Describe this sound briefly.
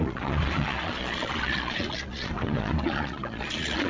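Wind and sea water washing around a small boat at sea, with a few dull bumps.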